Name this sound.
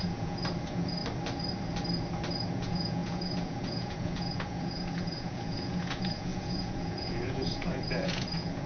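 cricket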